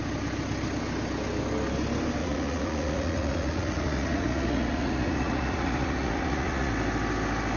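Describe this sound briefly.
Massey Ferguson 385 tractor's four-cylinder diesel engine running steadily under load while pulling a three-tine chisel plough, heard from the driver's seat.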